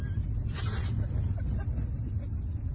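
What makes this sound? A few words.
dog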